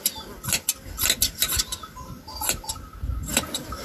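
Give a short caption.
Hand shears snipping through a sheep's fleece.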